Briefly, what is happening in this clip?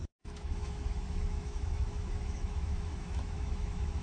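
Steady low rumble of engine and road noise heard from inside a vehicle's cabin.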